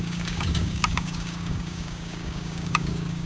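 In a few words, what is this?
horse hooves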